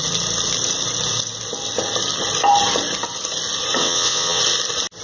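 Chopped tomatoes sizzling in hot oil with browned onion masala in a pressure cooker, stirred with a spoon that scrapes and clicks against the pot now and then. The sizzle breaks off suddenly near the end.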